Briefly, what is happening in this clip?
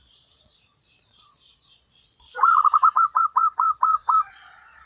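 Zebra dove cooing.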